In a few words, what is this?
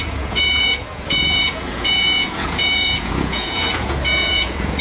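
reversing alarm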